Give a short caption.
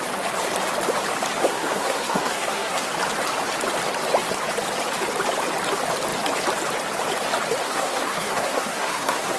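Steady sound of running water, like a flowing stream, with fine trickling and splashing detail that does not change.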